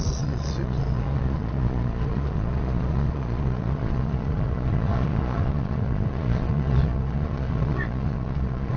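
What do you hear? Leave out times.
Car driving at steady road speed, heard from inside the cabin: a steady low rumble of engine and tyre noise.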